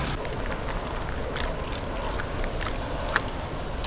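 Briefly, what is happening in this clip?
Hands smearing and patting thick, wet chili masala paste onto a rack of raw ribs and scooping more from a bowl: irregular wet clicks and pats, with a steady high whine behind.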